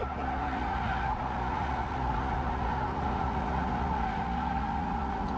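Subaru BRZ's flat-four engine running hard under load while the tyres squeal steadily through a long slide, heard from inside the cabin.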